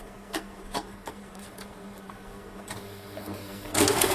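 A few light clicks, then about four seconds in an Usha Janome Stitch Magic electric sewing machine starts stitching and runs steadily with a fast needle rhythm, sewing the decorative stitch set on pattern selector J.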